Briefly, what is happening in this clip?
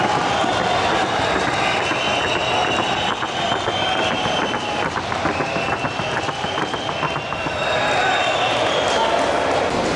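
Hooves of a Colombian trote y galope horse trotting on the arena, a quick, even clatter of hoofbeats that runs without a break, with voices behind it.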